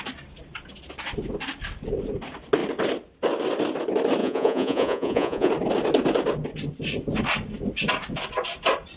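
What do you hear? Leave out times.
A steel trowel scrapes and spreads mortar across the back of a ceramic wall tile in short, repeated strokes.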